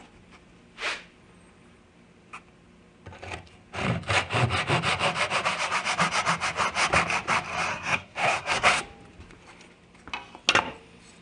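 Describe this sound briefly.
Brass-backed hand saw crosscutting a small wooden strip in two bouts of quick back-and-forth strokes.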